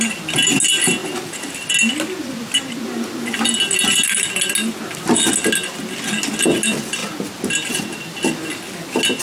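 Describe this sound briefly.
A small jingling cat toy hanging in a cardboard box doorway jingles in short bursts as a kitten bats at it, several times over. Soft scuffs of paws on cardboard come in between.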